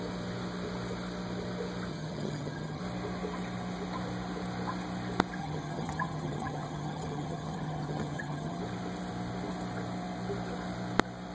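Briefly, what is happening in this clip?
Steady hum of an aquarium air pump with the fizzing and trickle of bubbles rising from a volcano bubbler ornament. Four sharp clicks are spaced through it.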